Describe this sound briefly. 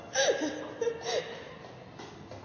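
A woman sobbing.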